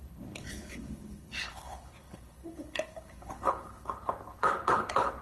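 Batter-filled stainless steel tumblers knocked down on a hard floor, a run of sharp metallic knocks with the loudest three close together near the end, tapping to settle the chocolate cake batter level. Before them, a softer scraping of a whisk against a steel bowl.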